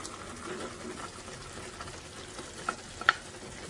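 A wooden spatula scrapes fried chicken pieces from a glass bowl into a pan of thick tomato sauce and stirs them, with a wet squelching of the sauce throughout. Two sharp knocks of the spatula on the cookware come about three seconds in, the second one louder.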